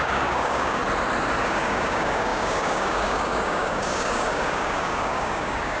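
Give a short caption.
City road traffic on a wet street.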